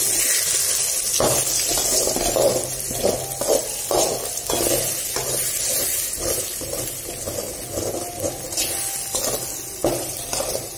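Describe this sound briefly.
Eggs sizzling in hot oil in a metal kadai while a metal slotted spatula scrapes and knocks against the pan, scrambling them.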